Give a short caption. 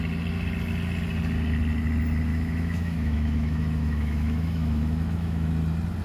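Heavy diesel engine of earth-moving machinery running under changing load.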